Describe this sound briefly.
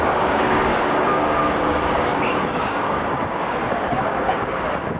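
Steady outdoor city ambience: traffic noise with a few voices in the background.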